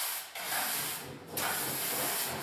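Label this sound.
corner screed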